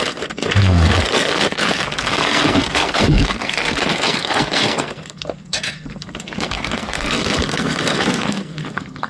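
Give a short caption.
Plastic food packaging crinkling and rustling as it is handled, a dense run of crackles with a couple of short pauses.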